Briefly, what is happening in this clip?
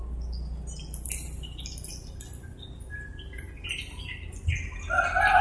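Small birds chirping over and over in short high notes.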